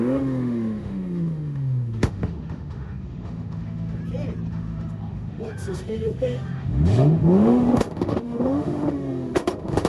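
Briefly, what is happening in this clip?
Two 2JZ straight-six engines, in a Lexus IS300 and a Mk4 Toyota Supra, revving against each other.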